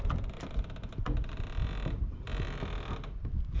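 A wooden screen door pushed open against its stretched coil spring, with a dense run of rattling clicks and rustling, then a step down onto concrete-block steps near the end.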